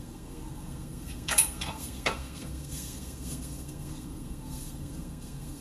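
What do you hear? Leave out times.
Wooden clothes hangers clacking against each other and the metal wardrobe rail.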